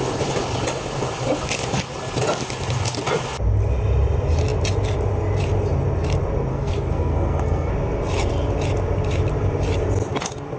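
Tap water running and splashing as banana leaves are rinsed and handled, with crackly leaf rustles. About three and a half seconds in, the sound changes abruptly to a steady low hum with a kitchen knife scraping and knocking against a whole fish on a chopping board in short, irregular strokes.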